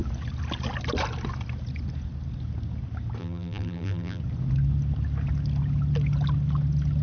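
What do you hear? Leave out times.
River water lapping and splashing against shoreline rocks in small, irregular slaps.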